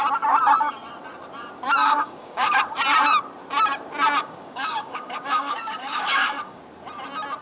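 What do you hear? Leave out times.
Geese honking, many overlapping calls at once.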